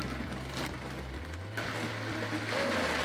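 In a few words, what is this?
blender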